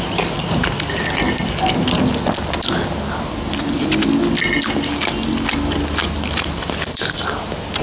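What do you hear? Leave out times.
Close-up chewing and wet mouth sounds of someone eating stuffed bell peppers, with sharp clicks of a metal fork tapping and scraping on a plate scattered throughout.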